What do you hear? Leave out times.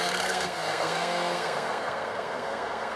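Mobile crane's engine running under load, its pitch rising and falling a few times.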